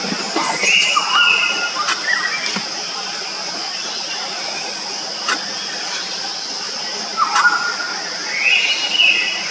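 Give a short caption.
Forest ambience: a steady high-pitched insect drone.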